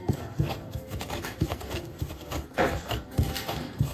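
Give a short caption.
Wooden pestle pounding charred green chillies and salt in a footed wooden mortar.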